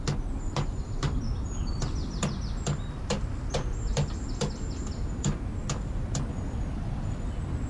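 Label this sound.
knocking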